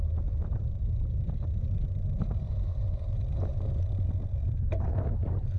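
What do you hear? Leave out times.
Wind buffeting a bike-mounted action camera's microphone, with the rumble of tyres rolling on a tarmac road: a loud, steady low rumble.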